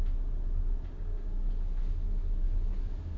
Düsseldorf, Eiskellerstrasse, Kunstakademie
Mittags an und in der Kunstakademie. Ein Gang durch den Eingangsbereich und das Foyer. Eine Fahrt mit Aufzug
soundmap nrw: social ambiences/ listen to the people - in & outdoor nearfield recordings
20 August 2008, ~09:00